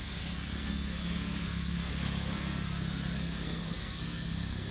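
Motor vehicle engine running steadily, a low hum that swells from about a second in and eases off near the end, over a steady high hiss.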